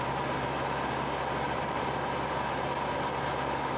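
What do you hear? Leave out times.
Cessna 172RG's four-cylinder Lycoming engine and propeller running steadily on final approach, heard inside the cabin as a constant drone with a steady whine and airflow noise.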